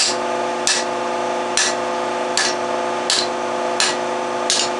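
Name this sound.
hammer on anvil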